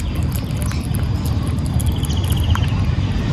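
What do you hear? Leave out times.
Baby otter chewing raw catfish, with many short wet smacking and crunching clicks. A few brief high chirps come and go over a steady low background rumble.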